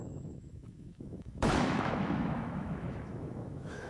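A single .300 Short Mag rifle shot about one and a half seconds in, its report rolling away in a long echo that fades over the next two seconds.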